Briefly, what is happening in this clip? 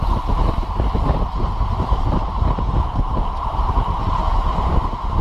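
Steady wind rush buffeting the microphone of a bicycle-mounted camera, with road noise from the tyres, as a road bike rolls at about 25 to 29 mph.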